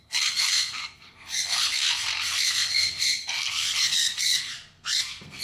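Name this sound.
parrot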